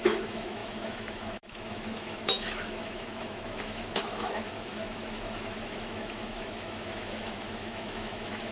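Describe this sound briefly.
Onion pakoras deep-frying in hot oil in a metal kadhai: a steady sizzle, with a metal utensil clinking and scraping against the pan now and then as they are stirred and turned.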